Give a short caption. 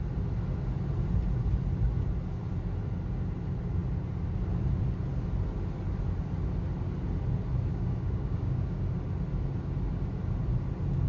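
Steady road noise inside a car cruising on a wet motorway: a continuous low rumble of tyres and engine.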